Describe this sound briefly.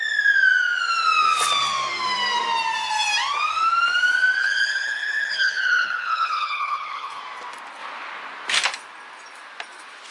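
A siren wailing, its pitch sweeping slowly up and down in long rises and falls.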